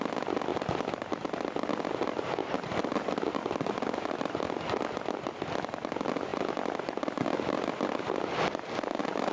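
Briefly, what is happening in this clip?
Aerial fireworks shells bursting close overhead.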